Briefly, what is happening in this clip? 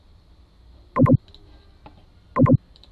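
Keystrokes on a computer keyboard as a short line of code is typed.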